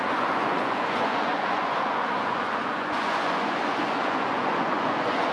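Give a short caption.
Steady rush of churning seawater and waves from a large cargo ship's bow wave and wake passing by: an even hiss with no engine tone heard.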